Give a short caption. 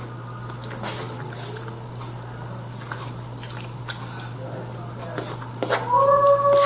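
Soft chewing and light clicks of a fork against a plate.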